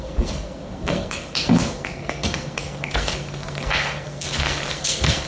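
Scattered light clicks and taps of footsteps and grit on a dusty plywood subfloor, with one stronger knock near the start. A faint steady low hum comes in for a few seconds midway.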